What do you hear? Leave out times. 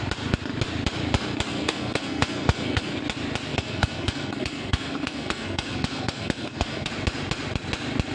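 Suzuki X4 125 motorcycle engine running at idle through an aftermarket DRS exhaust, a rapid, slightly uneven stream of sharp exhaust pulses.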